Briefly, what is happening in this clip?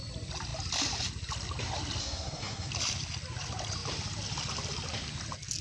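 Water sloshing and splashing as a man wades through a shallow canal hauling in a cast net, over a steady low rumble, with three sharp knocks.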